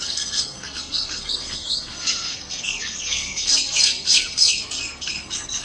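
A small flock of mynas chattering, with rapid overlapping chirps and squawks that are busiest in the middle.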